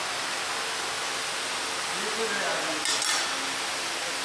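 Steady workshop air noise with two quick metallic clinks about three seconds in, a hand tool knocking against the motorcycle's front-wheel hub parts.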